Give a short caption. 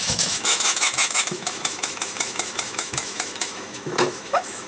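Trigger sprayer of K&N air filter cleaner being pumped repeatedly onto a cotton air filter in a ceramic sink.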